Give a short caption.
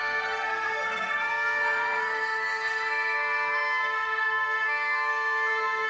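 Sirens of several fire engines sounding at once as a convoy approaches: overlapping fast yelps and slower wails.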